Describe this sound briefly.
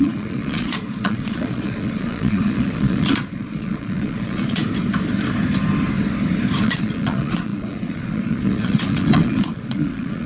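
A latch tool and metal knitting-machine needles clicking as stitches are bound off by hand on a single-bed knitting machine: irregular light metallic clicks, some close together, over a faint steady low hum.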